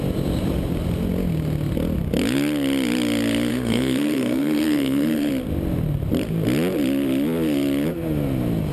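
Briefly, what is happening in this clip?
2013 Suzuki RM-Z450 motocross bike's four-stroke single-cylinder engine ridden hard, its pitch climbing as the throttle is opened and dropping back again and again as the rider shifts and backs off.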